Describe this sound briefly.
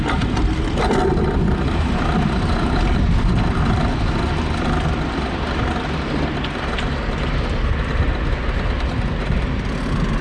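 Riding noise from a bicycle on the road: a steady low rumble.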